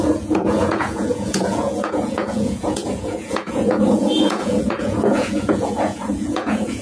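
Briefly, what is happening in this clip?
Steel meat cleaver chopping chicken into pieces on a wooden chopping block.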